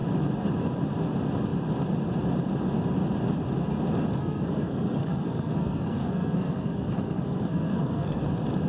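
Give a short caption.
Airbus A319 jet engines at takeoff thrust during the takeoff roll, heard from inside the cabin as a loud, steady, deep rush of noise mixed with runway rumble, with a faint steady whine above it.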